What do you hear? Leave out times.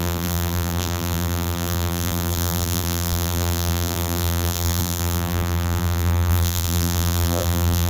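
Meat sizzling on the hot grates of a propane gas grill, a steady hiss.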